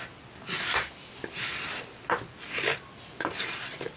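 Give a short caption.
Plastic spatulas scraping and spreading half-frozen chocolate ice cream mixture across the metal cold plate of a rolled-ice-cream maker, in a series of short rasping strokes.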